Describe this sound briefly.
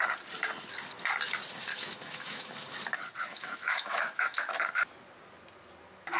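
Dried red chillies being ground on a shil-nora, a flat stone slab worked with a hand-held stone grinder: rapid, rough scraping strokes of stone on stone. The strokes come in three spells, separated by two short pauses.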